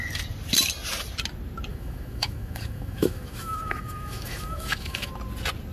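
Steel drum brake shoes, return springs and adjuster knocking and clinking as the assembly is handled. One sharp knock comes about half a second in, and a few lighter clicks follow.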